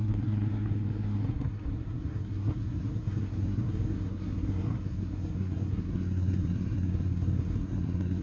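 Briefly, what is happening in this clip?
Harley-Davidson Sportster's air-cooled V-twin engine running steadily under way, heard from the bike itself.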